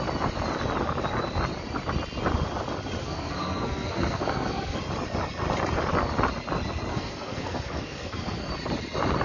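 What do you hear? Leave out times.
Wind and rough sea on the deck of a small fishing boat at night, over the steady drone of the boat's engine, the loudness swelling and easing.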